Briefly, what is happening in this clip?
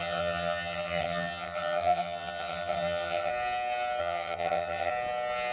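Peru's civil defence alarm siren sounding a steady chord of several tones at a constant pitch.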